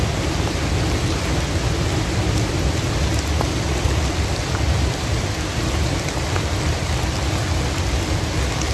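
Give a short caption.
Steady rain falling on leaves: a constant hiss with scattered single drop ticks, over an unsteady low rumble.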